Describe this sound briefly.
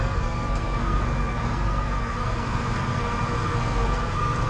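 Massey Ferguson 6290 tractor engine running, heard from inside the cab while it pulls a loaded grain trailer.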